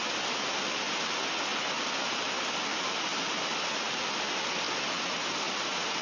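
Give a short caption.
Heavy rain falling as a steady, even hiss.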